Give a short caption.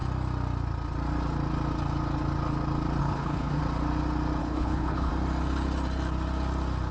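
Royal Enfield Classic 350's single-cylinder engine running steadily as the motorcycle rides along a loose sandy track.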